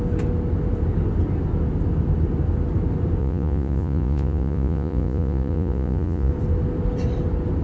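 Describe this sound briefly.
Airbus A320 cabin noise during the descent: a steady low rumble of engines and airflow with a steady hum throughout, and a few faint ticks.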